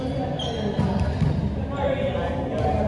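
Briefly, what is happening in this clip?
A volleyball bouncing a few times on the hard floor of an indoor court under players' background chatter.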